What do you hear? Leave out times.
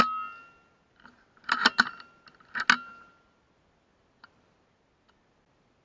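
Two shots from a suppressed FX Impact M3 .22 PCP air rifle, each a sharp crack with a brief ring.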